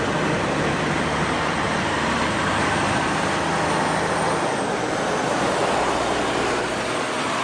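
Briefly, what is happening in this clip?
Heavy trucks and cars passing close by in a slow line: diesel engines and tyres making a loud, steady roar, with a few faint shifting whines over it.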